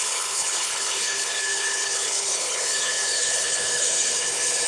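Table saw running and cutting a wooden board: a steady motor whine with the rasp of the blade in the wood. It breaks off abruptly near the end.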